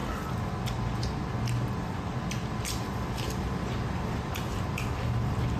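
Eating sounds: mouths chewing chicken curry and rice eaten by hand, with sharp, wet smacking clicks scattered irregularly, a dozen or so, over a steady low hum.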